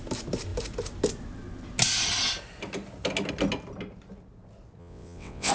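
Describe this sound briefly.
A small brush working the leather sole of a shoe: a run of small clicks and scratches.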